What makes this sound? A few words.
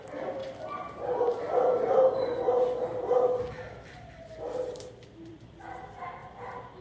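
dog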